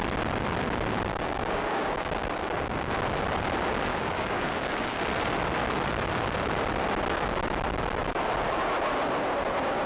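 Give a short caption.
Go-kart engine running hard and loud, close to the microphone, its pitch rising and falling as the throttle opens and closes through the corners and straights.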